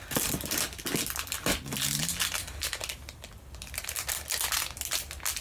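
Thin clear plastic bags crinkling as they are handled, in irregular crackles. One sharp click a little over a second in is the loudest sound.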